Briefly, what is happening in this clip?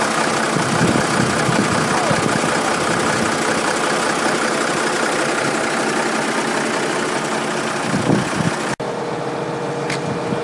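Wheel loader's diesel engine running steadily as the machine moves on the verge, starting a moment in.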